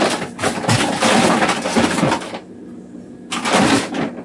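Kitchen containers and utensils knocking and clattering as someone rummages in a low cupboard. The rattling runs for the first two seconds or so, pauses, then comes again briefly near the end.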